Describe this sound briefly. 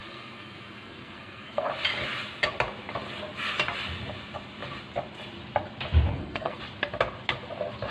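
Wooden spatula stirring and scraping onion-tomato masala frying in oil in a pot, over a steady sizzle.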